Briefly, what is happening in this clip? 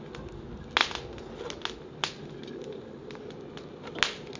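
Wood fire crackling, with sharp pops at irregular intervals.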